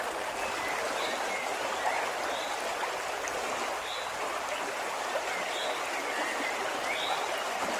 Klosterberg, Bad Berka, Deutschland - Beneath the Ilm Bridge #3
*Recording technique: ORTF.
*SOUND: Goose call, bird calls in separate channels, human activity, occasional vehicles.
The Ilm is a 128.7 kilometers (80.0 mi) long river in Thuringia, Germany. It is a left tributary of the Saale, into which it flows in Großheringen near Bad Kösen.
Towns along the Ilm are Ilmenau, Stadtilm, Kranichfeld, Bad Berka, Weimar, Apolda and Bad Sulza.
In the valley of Ilm river runs the federal motorway 87 from Ilmenau to Leipzig and two railways: the Thuringian Railway between Großheringen and Weimar and the Weimar–Kranichfeld railway. Part of the Nuremberg–Erfurt high-speed railway also runs through the upper part of the valley near Ilmenau.
*Recording and monitoring gear: Zoom F4 Field Recorder, RODE M5 MP, Beyerdynamic DT 770 PRO/ DT 1990 PRO.
Landkreis Weimarer Land, Thüringen, Deutschland, 12 May 2020, 15:49